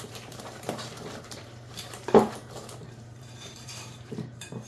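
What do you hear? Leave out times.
Wire whisk stirring thick cake batter in a glass mixing bowl, with scattered knocks and clinks of the whisk against the bowl.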